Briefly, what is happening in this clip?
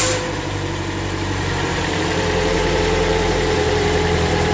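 2011 Toyota Corolla inline-four petrol engine starting.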